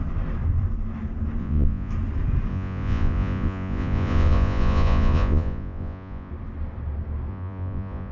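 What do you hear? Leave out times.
Enclosed gondola cabin running along its haul rope: a steady low rumble with occasional knocks.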